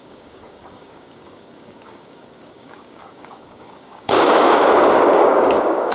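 A single gunshot about four seconds in: a sharp bang followed by a long echoing tail that fades away over about three seconds.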